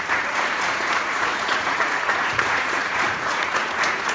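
Audience applauding steadily, a dense spatter of many hands clapping.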